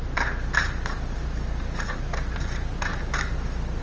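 Tarot cards being shuffled by hand: scattered short snaps and rustles of the cards, over a low steady hum.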